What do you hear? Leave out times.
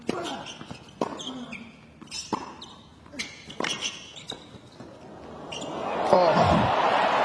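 Tennis rally on a hard court.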